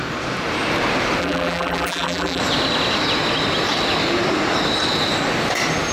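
Steady outdoor town and building-site noise, an even hiss of distant traffic and work, with a faint high whine in the middle and two sharp knocks, one about two seconds in and one near the end.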